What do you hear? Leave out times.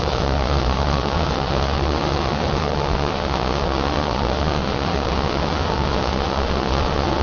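Steady heavy rain pouring down in a continuous, even hiss, with a few faint short beeps now and then.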